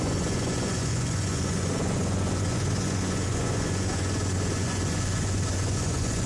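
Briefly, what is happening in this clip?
Helicopter heard from inside the cabin while descending to land: loud, steady turbine whine over the rapid low beat of the rotor.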